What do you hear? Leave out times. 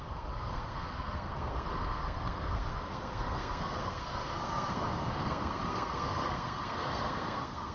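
Surf washing onto a sandy beach, with wind buffeting the microphone in a steady rumble.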